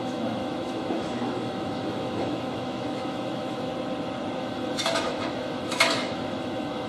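Steady hum of running radio-repeater equipment and its cooling fans, with several fixed tones, and a few brief clicks and rustles of handling about five to six seconds in.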